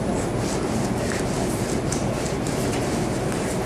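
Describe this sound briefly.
A Cavachon puppy's claws clicking and scrabbling irregularly on a tile floor, scattered light ticks over a steady low background noise.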